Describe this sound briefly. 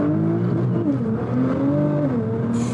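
Nissan GT-R's twin-turbo V6 under hard acceleration, heard from inside the cabin. Its pitch climbs steadily.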